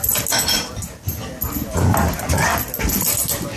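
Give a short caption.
Dogs play-growling.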